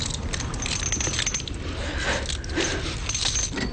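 Light metallic jingling and clinking: many small quick clicks with brief high ringing notes, over a steady low rumble.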